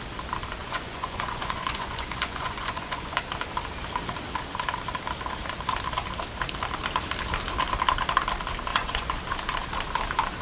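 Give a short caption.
A wooden craft stick stirring thick acrylic pouring paint in a plastic cup as water is mixed in, giving fast, irregular clicking and scraping as the stick knocks against the cup walls.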